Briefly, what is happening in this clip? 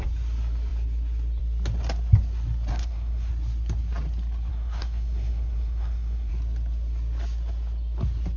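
A microfiber cloth wiping the plastic inside of a refrigerator, with faint rubbing and a few sharp knocks against the plastic.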